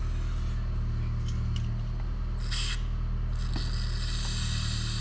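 A short hiss, then about a second later a longer hiss lasting nearly two seconds, over a steady low hum, with a few faint ticks.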